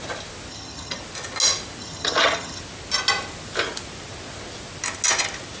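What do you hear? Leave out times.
Scattered, irregular metallic clanks, clicks and rattles of tools and steel parts being handled as a small engine is lifted and set onto a garden tractor's frame.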